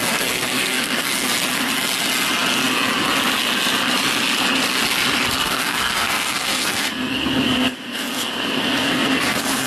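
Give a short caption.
Combination woodworking machine's planer cutterhead running and cutting wooden boards: a steady machine hum with the rasp of the knives, dipping briefly a few times.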